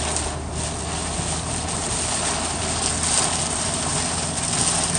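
Motor vehicle driving on a rain-soaked road: a steady low engine hum under a constant wash of wind, tyre and rain noise.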